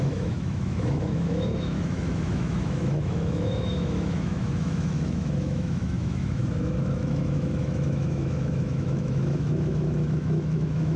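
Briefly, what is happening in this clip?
Polaris Sportsman 850 High Lifter ATV's twin-cylinder engine running under throttle as it pulls through mud, its pitch rising and falling again and again.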